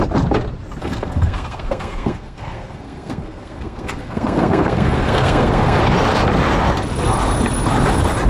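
Deck and rig noise aboard an X-99 racing sailboat during a tack: sharp clicks and knocks of winch and sheet gear. From about four seconds in, a loud rushing noise takes over.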